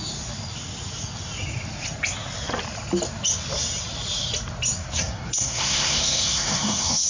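Baby macaque screaming in distress: a long high-pitched squeal, then several short rising-and-falling squeals, breaking into loud, harsh continuous screams from about five seconds in.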